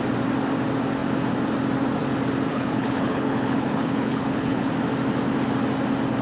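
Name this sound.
engine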